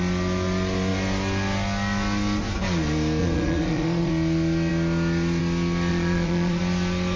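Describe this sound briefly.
Race car engine heard from inside the car, pulling hard under acceleration.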